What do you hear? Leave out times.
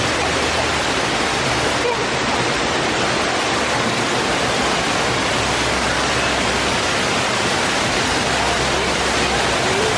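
Fountain water splashing and rushing steadily, a constant hiss with no breaks.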